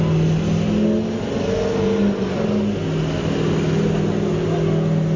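Pickup truck engine running hard at high revs as it drags a weighted pull sled, its pitch shifting slightly as it works under load.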